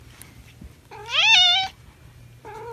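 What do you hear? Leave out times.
Domestic cat meowing.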